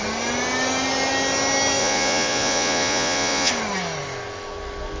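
Heat gun running to shrink heat-shrink tubing over a soldered wire joint: its fan motor spins up to a steady blowing whoosh, then is switched off with a click about three seconds in and winds down.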